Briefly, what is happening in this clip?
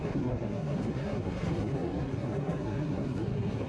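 Riding rice transplanter's engine and planting mechanism running steadily: a dense mechanical rumble with fine clatter.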